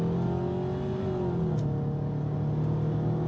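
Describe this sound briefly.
Subaru Impreza WRX STI's turbocharged flat-four engine pulling hard through a full custom exhaust.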